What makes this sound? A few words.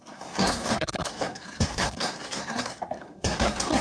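punching bag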